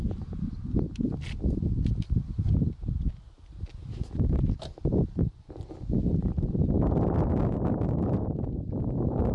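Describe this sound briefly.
Wind buffeting and handling noise on a camera microphone.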